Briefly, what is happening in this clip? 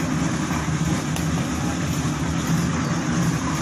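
An engine idling: a steady, even low hum.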